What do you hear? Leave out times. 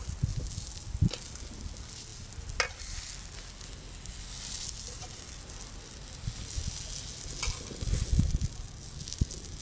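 Egg and vegetable omelette sizzling in oil in a metal frying pan, with a metal spatula scraping and knocking against the pan as the egg is pressed flat and folded.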